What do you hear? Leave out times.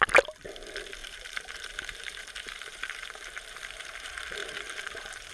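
Water heard through an action camera's waterproof housing while snorkeling.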